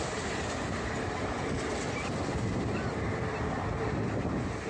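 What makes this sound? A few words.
train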